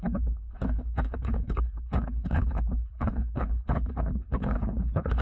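Running footfalls on grassy ground, about three to four steps a second, heard through a body-worn camera jolting with each step, over a steady low rumble on the microphone.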